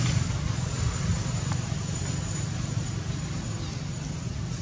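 A steady low motor hum over a constant hiss, unchanging throughout.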